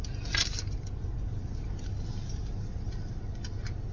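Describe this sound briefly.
Steady low hum of a car idling, heard inside the cabin, with a few faint clicks over it.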